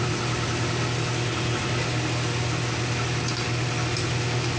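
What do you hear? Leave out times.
Potato-filled pastry patties deep-frying in hot oil in a wok on medium heat: a steady sizzle with a sharp pop now and then, over a low steady hum.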